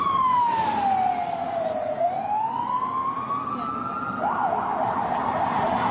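Ambulance siren: a slow wail that falls for about two seconds and climbs back up, then switches to a rapid yelp for the last couple of seconds.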